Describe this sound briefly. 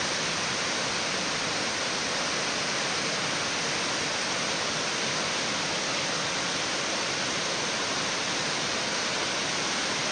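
Swallow Falls, a broad waterfall of white water pouring down rock steps into a pool, making a steady, even rush of water.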